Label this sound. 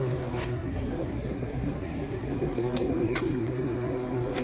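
street ambience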